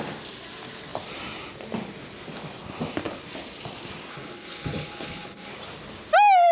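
Kitchen tap water running steadily, with a few light knocks. Near the end comes a short, loud, high-pitched cry that rises and then falls.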